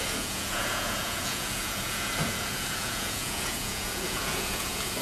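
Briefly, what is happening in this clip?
Dental air syringe blowing a steady hiss of air into the patient's mouth over the grafted extraction socket.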